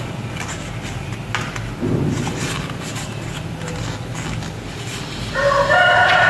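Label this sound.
animal call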